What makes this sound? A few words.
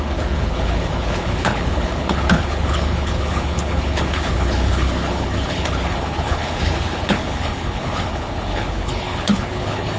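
rain drips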